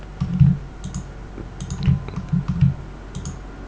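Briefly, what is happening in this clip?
Computer mouse clicking irregularly, a dozen or so light clicks, with soft low bumps in between.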